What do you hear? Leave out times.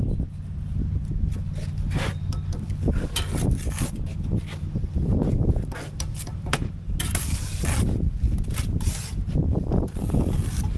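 Steel trowels scraping mortar and tapping concrete blocks as blocks are buttered and laid. Many short, irregular scrapes and knocks over a steady low hum.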